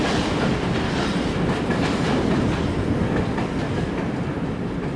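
Wagons of a mixed freight train rolling past, their wheels clattering over the rail joints in a steady stream of clicks over a rumble that slowly gets quieter.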